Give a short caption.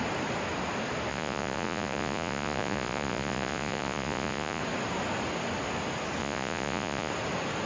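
Steady, loud rushing noise with no break.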